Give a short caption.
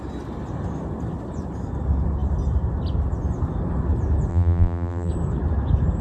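Outdoor ambience.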